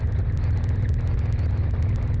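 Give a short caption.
Steady low rumble of wind buffeting and road noise from a camera riding along a highway at speed, with a faint steady hum underneath.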